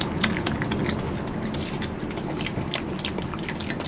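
European badger eating food off a tiled floor: irregular crunching and chewing, many small quick clicks.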